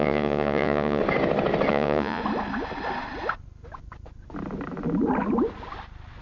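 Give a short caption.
Steady helicopter engine and rotor noise.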